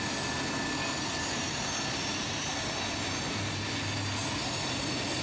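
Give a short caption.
Norfolk Southern freight train of loaded trash-container cars rolling steadily around the tight Horseshoe Curve: a constant rumble of wheels on rail with thin, steady high-pitched wheel squeal from the flanges grinding on the curve.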